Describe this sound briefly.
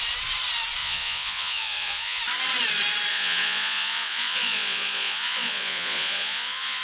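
Corded electric chainsaw running and cutting through a log. Its motor whine rises and dips in pitch as the chain bites into the wood, and the sound changes abruptly a few times.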